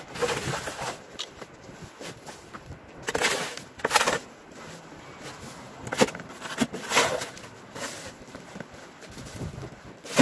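Snow shovel scraping along a snow-covered sidewalk and pushing snow, in irregular strokes a second or two apart, with a couple of sharp knocks of the blade.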